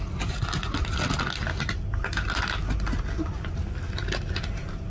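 Pet hamster rummaging in its bedding: faint, quick, irregular rustling and crinkling, busiest over the first three seconds, with a few more crackles about four seconds in.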